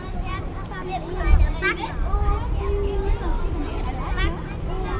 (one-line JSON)
{"title": "leipzig, nathanaelkirche. kindergruppe und die müllabfuhr.", "date": "2011-09-01 11:30:00", "description": "vor der nathanaelkirche. eine kindergruppe geht vorbei und dann kommt ein fahrzeug von der müllabfuhr vorbei.", "latitude": "51.34", "longitude": "12.33", "altitude": "110", "timezone": "Europe/Berlin"}